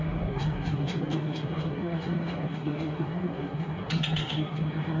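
Grooming scissors snipping a dog's fur in quick regular snips, about four a second, over a steady low hum. About four seconds in there is a brief louder rustle as the dog moves.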